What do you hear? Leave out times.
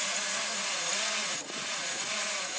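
Small folding quadcopter drone hovering close overhead as it is brought down to be caught by hand, its propellers whining with a pitch that wavers up and down as it holds position.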